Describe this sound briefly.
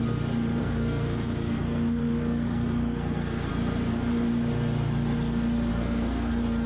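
Commercial lawn mower's engine running steadily while cutting grass, a constant drone that holds one even pitch.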